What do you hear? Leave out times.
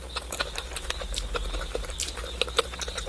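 Close-miked wet eating of peeled hard-boiled eggs: squishing, chewing and lip smacking, with sauce-covered fingers squelching in thick red sauce and many small sharp clicks. A low steady hum sits underneath.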